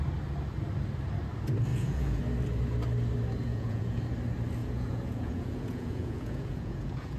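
Steady low hum of a running motor, with one sharp knock about a second in.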